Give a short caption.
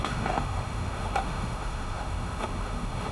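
Light handling sounds of gear being packed into a fabric backpack.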